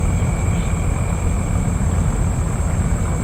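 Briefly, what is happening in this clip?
Steady chorus of tropical insects, two unbroken high trills at different pitches, over a constant low rumble.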